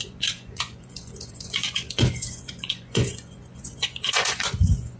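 Rubber brayer rolled back and forth over freshly glued paper collage layers: crinkly paper rustles with a few sharp clicks, the loudest stretch about four seconds in.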